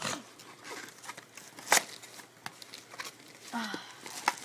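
Hands handling camcorder packaging: a few sharp clicks and knocks, the loudest about two seconds in, with paper and plastic wrapping rustling and crinkling.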